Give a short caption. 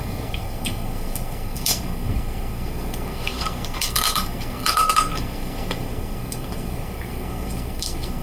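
Blue crab shell being cracked and picked apart by hand: scattered sharp clicks and cracks.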